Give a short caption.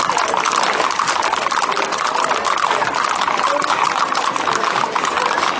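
Hooves of a walking pack string and a saddle horse clip-clopping on asphalt, many overlapping strikes in an uneven steady patter.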